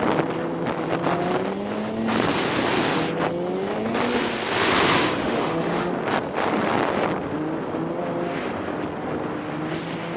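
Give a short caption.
Two-stroke engine of a '98 Polaris XC 600 Indy snowmobile under way, its pitch rising and falling again and again as the throttle is worked. Bursts of rushing hiss come and go over it.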